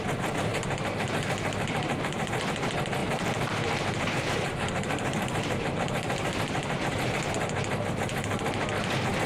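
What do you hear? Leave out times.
Fast, continuous typewriter clatter: keys striking in a dense, unbroken run of clicks.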